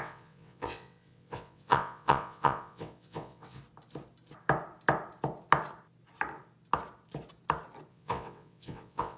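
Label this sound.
cleaver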